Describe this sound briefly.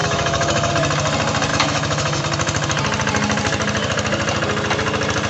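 Single-cylinder diesel engine of a Quick G3000 Zeva two-wheel hand tractor running under load while ploughing dry ground, a steady fast train of firing pulses.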